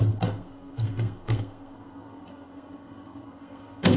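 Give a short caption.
Typing on a computer keyboard: a quick run of keystrokes.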